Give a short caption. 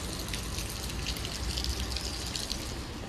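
Splashing water from a kinetic bucket fountain.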